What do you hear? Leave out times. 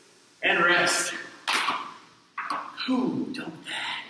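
A man breathing hard after an all-out rowing sprint.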